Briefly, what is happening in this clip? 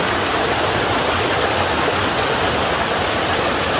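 Shallow rocky forest stream running over boulders in small riffles: a steady, even rush of flowing water.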